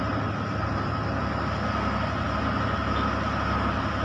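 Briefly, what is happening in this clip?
Bus engine and road noise running steadily while driving in heavy rain.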